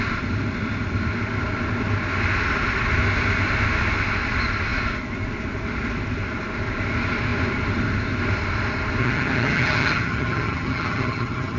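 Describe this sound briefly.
Airflow buffeting the camera microphone of a paraglider pilot in flight.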